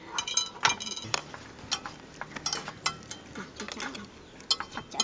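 Chopsticks tapping and scraping on a tabletop grill pan, with irregular clicks and clinks, and a louder flurry of clicks near the end.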